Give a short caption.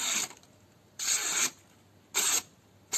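A grafting knife slicing through a thin paper receipt in about fifteen separate strokes, some long drawn cuts and some short snips, each a scratchy rasp of paper parting. This is a sharpness test of the blade just after it was stropped on leather with GOI polishing paste.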